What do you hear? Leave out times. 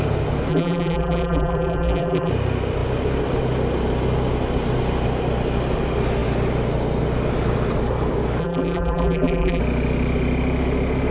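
Motorcycle engine running at riding speed under steady wind rush.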